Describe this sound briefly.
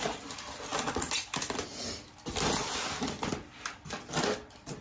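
Knife cutting through packing tape and a styrofoam shipping case being cut and pulled apart: irregular scrapes, rasps and knocks.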